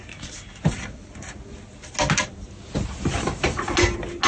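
Flat-bladed screwdriver working the tang screw of an Ardesa Pennsylvania percussion long rifle: scattered sharp clicks and light scraping, with a quick cluster of clicks about two seconds in and two more near the end.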